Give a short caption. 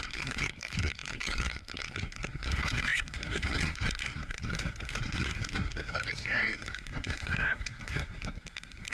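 Storm-force wind buffeting the microphone in rough, irregular gusts, with driving rain.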